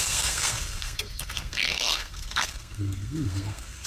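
Dry bamboo twigs and leaf litter crackling and snapping as wild bamboo shoots and dry branches are handled in a thicket, with a short hissing rustle about two seconds in. A brief hummed voice sound comes near the end.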